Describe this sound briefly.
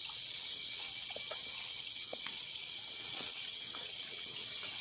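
Night insect chorus.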